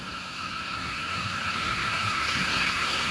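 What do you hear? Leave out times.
A motorcycle riding at road speed.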